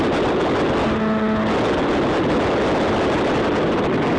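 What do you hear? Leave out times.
Loud, steady engine and propeller noise of a Bellanca light aircraft in flight, heard from inside the cabin.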